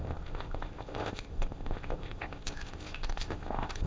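Close-miked eating of soft layered cream cake: chewing and mouth sounds, with many small clicks and taps from a spoon and a plastic cake container.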